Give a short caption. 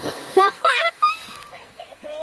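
A person jumping into a river.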